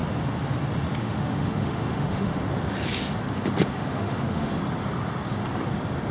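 Steady rumble of road traffic, with a short hiss a little under three seconds in and a sharp click just after it.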